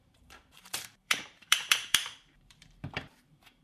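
Hands unpacking a small cardboard box with a foam insert: a string of short clicks and rustles, about half a dozen, mostly in the middle of the stretch, as the manual and small metal clips are handled.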